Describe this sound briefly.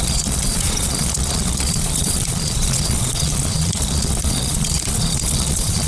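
Fire crackling: many sharp, irregular pops and snaps over a steady low rush of burning.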